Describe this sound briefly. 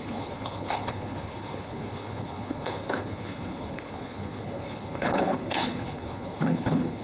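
Epson L3210 ink-tank printer just switched on, its mechanism starting up: scattered mechanical clicks and short knocks at irregular intervals.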